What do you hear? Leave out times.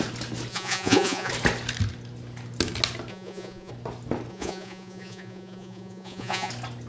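Wet splashing and rustling as hands rummage in an insulated cooler bag and lift out a striped bass.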